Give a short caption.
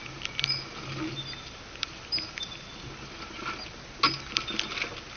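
Ground squirrels nibbling and crunching food close to the microphone: scattered sharp clicks that come in quick clusters several times.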